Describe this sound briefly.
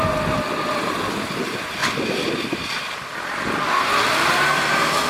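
Engine of a homemade crawler carrier built from a converted rice harvester, running under load, its pitch rising and falling again and again as the machine works through mud and water.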